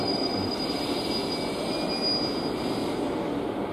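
Steady running noise of an orange-striped JR Central electric commuter train at the far platform. A thin high steady tone stops about three seconds in.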